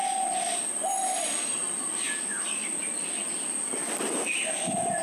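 A dove cooing in phrases of three short low notes, about one note a second: one phrase at the start and another near the end. A short knock sounds about three and a half seconds in.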